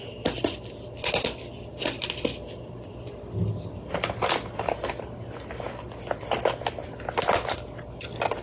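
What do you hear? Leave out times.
Irregular taps, clicks and short scrapes of fingers handling a small jar and its lid.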